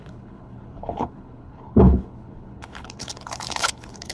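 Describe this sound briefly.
A cardboard trading-card hobby box and its foil packs being handled and opened: a run of sharp clicks, knocks and crackles of cardboard and wrapper.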